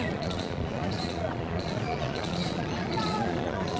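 Small birds chirping in the background, short high calls repeating about twice a second over a steady ambient hiss.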